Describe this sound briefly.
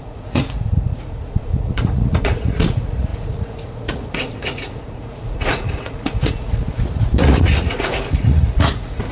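A basketball being shot at an outdoor hoop.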